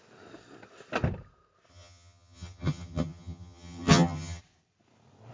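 Two dull thumps in a car's cabin, about three seconds apart, the second the louder, with a few light clicks between them.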